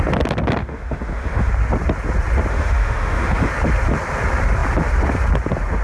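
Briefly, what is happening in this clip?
Heavy wind buffeting the microphone of a phone filming from a moving car, over the low rumble of the car on the road, with frequent irregular gusts.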